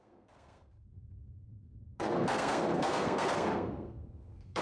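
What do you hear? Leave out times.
Kalashnikov assault rifle fired in four short bursts of rapid shots, each burst dying away in a ringing echo.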